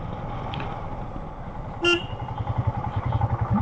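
Motorcycle engine running under way, its low exhaust pulses growing louder and more regular from about two and a half seconds in. A short horn toot sounds about two seconds in.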